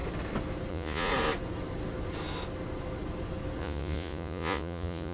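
Shrink-wrapped trading-card boxes handled and slid on a tabletop: four short rasping scrapes, the loudest about a second in, over a faint steady hum.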